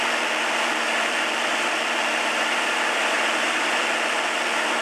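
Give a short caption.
Turbocharged Van's RV-6 piston engine and propeller heard from inside the cockpit in flight: a steady drone under a constant rush of noise, unchanging throughout.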